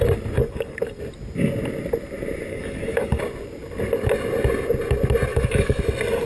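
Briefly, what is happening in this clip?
Muffled water movement, bubbling and scattered knocks heard through a camera held underwater in a shallow stream.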